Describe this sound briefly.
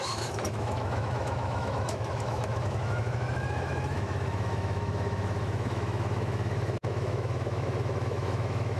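Small vehicle engine running steadily.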